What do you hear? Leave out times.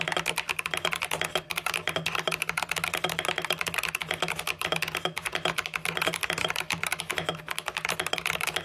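Skyloong GK75 mechanical keyboard with optical switches and dual-shot PBT keycaps being typed on fast and without a break, a dense run of key clacks. The board is stock, exactly as it comes from the factory.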